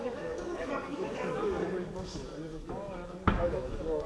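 Indistinct shouting voices in a boxing hall, with one sharp thud of a boxing glove punch landing about three and a half seconds in.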